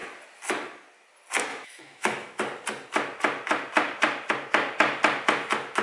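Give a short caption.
Handmade Serbian chef's knife chopping garlic cloves on a wooden cutting board: a few spaced chops.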